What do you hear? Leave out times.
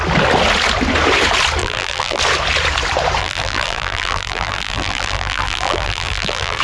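Shallow river water splashing and sloshing in irregular bursts as someone wades through it barefoot, over a steady low wind rumble on the microphone.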